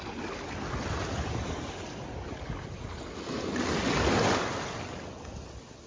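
Shallow surf washing and splashing, with a louder surge of water about three to four seconds in, and wind rumbling on the microphone.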